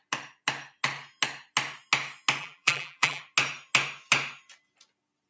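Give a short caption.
Hammer striking a wood chisel held upright on a piece of wood, chipping away to widen a notch.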